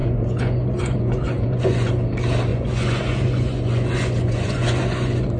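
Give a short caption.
Close-up eating sounds of a Chipotle burrito being bitten and chewed: wet, squishy chewing with scattered crackles and a few sharper crunches, over a low steady hum.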